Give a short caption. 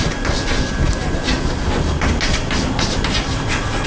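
Chalk writing on a chalkboard: a quick irregular series of faint scratching strokes and taps as a word is written out.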